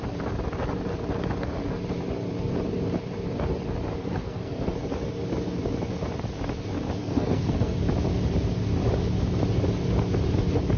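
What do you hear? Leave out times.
Motorboat engine running at a steady cruising speed, with wind on the microphone.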